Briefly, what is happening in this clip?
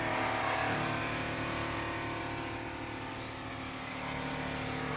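A motor vehicle's engine running steadily.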